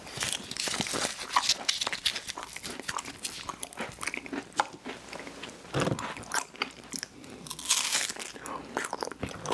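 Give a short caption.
Eating an ice cream cone: crunchy bites into the wafer cone and chewing.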